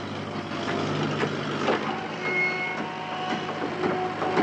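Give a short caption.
Construction-site sounds: irregular hammer blows knocking on timber framing over the steady hum of an engine.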